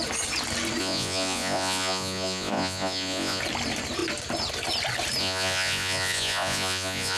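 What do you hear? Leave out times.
Chickens clucking.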